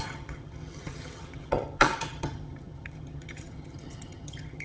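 A fresh egg being cracked to separate its yolk: a sharp crack about two seconds in, with a few softer clicks and taps around it.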